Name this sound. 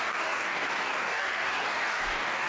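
applause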